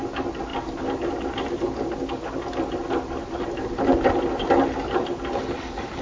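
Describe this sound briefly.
Heuss short T-bar lift's haul rope running over a tower's roller batteries.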